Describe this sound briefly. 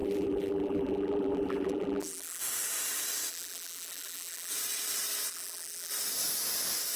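Plasma cutter cutting a seized nut on a wheel hub.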